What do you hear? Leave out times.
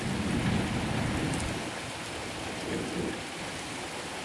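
Torrential rain pouring down steadily, with low rumbles of thunder rolling in several times.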